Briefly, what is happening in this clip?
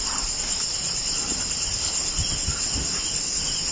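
Crickets chirping in a fast, even, high-pitched pulse.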